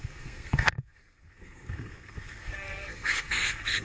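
Sea water sloshing and slapping against a waterproof camera bobbing at the surface beside a dive boat. About a second in the sound goes dull for a moment as the water closes over the lens, then returns with splashing near the end. A short pitched call, like a distant voice, comes just before three seconds.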